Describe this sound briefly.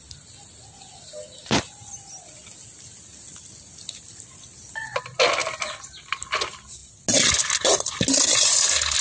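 Dry roasted green gram and other dry ingredients being handled on a steel plate.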